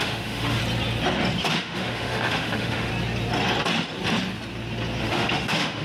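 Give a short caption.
JCB backhoe loader's diesel engine running steadily while its bucket breaks up concrete steps.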